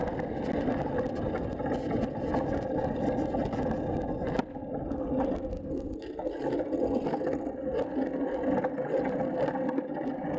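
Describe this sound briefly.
Steady rolling noise of a bicycle ridden along a road, heard from a camera mounted on the handlebars, with a few sharp clicks and rattles from the bike.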